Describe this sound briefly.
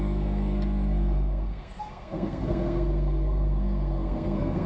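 Concrete mixer truck's Caterpillar C13 diesel engine running steadily while the truck is parked at the pour.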